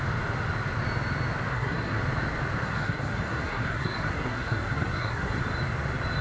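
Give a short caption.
Steady hum of dense motorbike traffic heard from a moving motorbike: engines and road noise.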